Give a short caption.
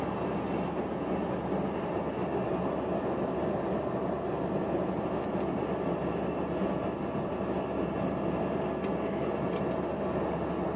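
Cessna Caravan floatplane's turboprop engine and propeller running steadily at low power while it taxis on the water, heard from inside the cockpit.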